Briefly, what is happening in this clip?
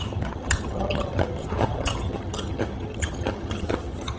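Close-miked chewing of fried fish eaten by hand.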